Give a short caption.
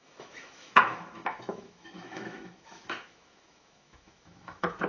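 Table saw cutting wood.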